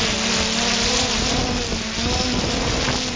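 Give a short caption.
Multirotor drone's propellers humming steadily, with the pitch wavering slightly as it manoeuvres, under a rush of wind over the microphone.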